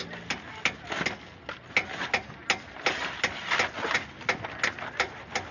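Hand tools tapping and clinking on the steel hub and nut of a truck wheel: a run of sharp metal taps, a few a second, irregular.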